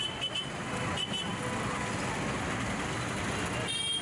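Busy roadside street noise: steady traffic with voices mixed in. A few short high-pitched squeaks come in the first second or so and once more near the end.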